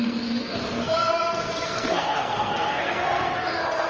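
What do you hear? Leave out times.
Live basketball play in a large, echoing gym: the ball bouncing on the wooden floor, short high squeaks, and players' indistinct calls.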